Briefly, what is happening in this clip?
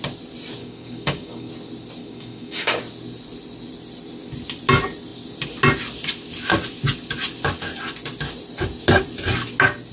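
Chopped garlic sizzling in hot oil in a stainless steel pot, with a spatula knocking and scraping against the pot as it is stirred.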